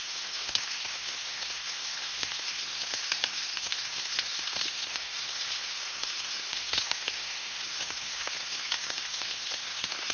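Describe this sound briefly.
An egg frying in hot fat in a pan: a steady sizzle with many small crackles and pops all through.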